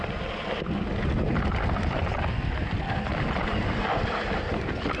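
Electric mountain bike descending a rocky dirt trail: tyres crunching over gravel and stones, with the frame and components rattling and knocking over bumps, mixed with wind rushing over the microphone.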